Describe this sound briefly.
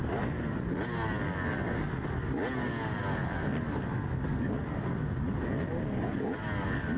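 Off-road motorcycle engine revving hard over and over.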